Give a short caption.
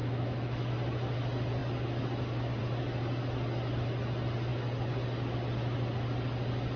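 A steady low hum under an even background hiss, unchanging throughout.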